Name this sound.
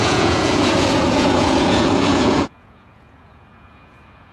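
jet airliner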